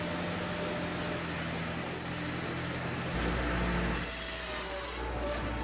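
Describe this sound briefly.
Electric firewood processor (Processor 8000) running.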